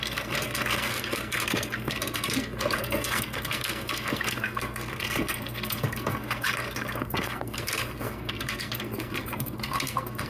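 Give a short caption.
Dogs eating from plastic slow-feeder bowls: food rattling and clicking against the bowls' maze ridges in a dense, irregular patter.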